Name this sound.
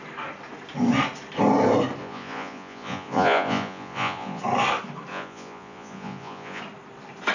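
dog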